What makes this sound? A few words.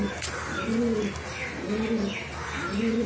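dove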